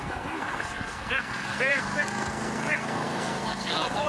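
Distant raised voices calling out in short shouts, with a steady low engine-like hum coming in about one and a half seconds in.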